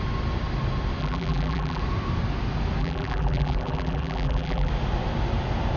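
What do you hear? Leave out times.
Los Angeles Metro heavy-rail subway train pulling out of an underground station and gathering speed into the tunnel, heard from inside the car: a steady rumble of wheels and running gear.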